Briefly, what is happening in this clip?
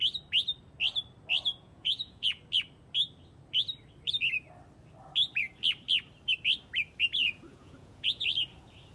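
Red-whiskered bulbul calling the flock.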